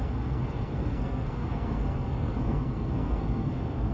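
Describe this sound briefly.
Car driving at highway speed, heard from inside the cabin.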